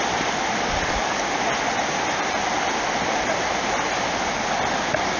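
A rushing creek running over rapids, a steady water rush. Near the end there is a sharp click, then a low rumble starts.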